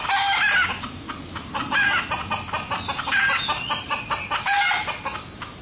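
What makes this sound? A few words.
junglefowl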